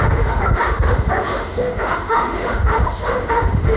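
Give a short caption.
A litter of Saint Bernard puppies yipping and whining: many short, high calls from several pups overlapping one another.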